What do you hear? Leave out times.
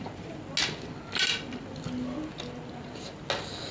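Close-up eating by hand: chewing and wet mouth smacks, with scattered sharp clicks throughout.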